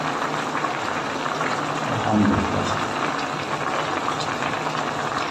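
Chicken and broth simmering in a steel pot, a faint steady bubbling, with one brief low sound a little over two seconds in.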